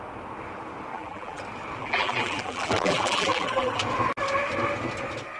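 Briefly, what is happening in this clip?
Steady road noise from inside a moving car.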